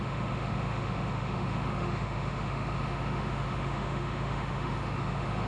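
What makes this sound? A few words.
fire engine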